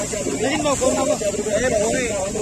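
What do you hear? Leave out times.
Several men's voices talking over one another, with a steady high hiss underneath.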